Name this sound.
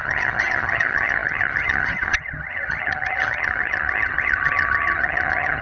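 fireworks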